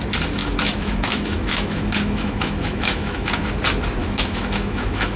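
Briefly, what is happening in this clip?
Grinder bottle of Himalayan rock salt and black pepper being twisted.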